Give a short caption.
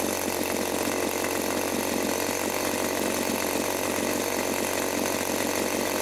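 Turnigy TP31-T 31cc twin-cylinder two-stroke gasoline engine running steadily on a test stand, driving a wooden propeller. This is its first run, with the engine being run in on a richer oil mix.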